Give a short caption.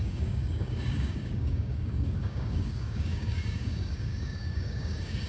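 Freight train's covered hopper cars rolling past with a steady low rumble of wheels on rail, and high-pitched wheel squeal on the curve that comes and goes.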